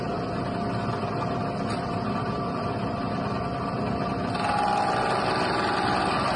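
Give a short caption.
Milling machine running steadily as it cuts new splines on a shortened jet-pump driveshaft held in a dividing head.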